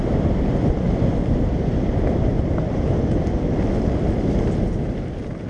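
Wind rushing over the microphone of a camera on a moving mountain bike, mixed with the rumble of the tyres on a gravel forest track. It is loud and steady, then eases off near the end.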